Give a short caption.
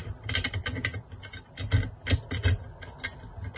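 Small metal parts and a tool clicking and tapping against a metal Stirling engine model kit as it is assembled by hand.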